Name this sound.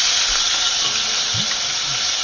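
frying onion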